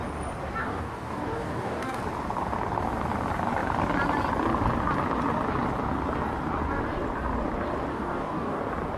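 A car driving slowly over a cobblestone street passes close by, its tyre and engine noise swelling to a peak about four and a half seconds in, over steady town street noise.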